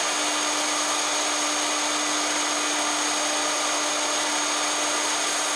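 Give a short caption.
CNC router's 3.5 kW air-cooled spindle running at speed as its bit cuts acrylic sheet: a steady high whine over a constant hiss of cutting.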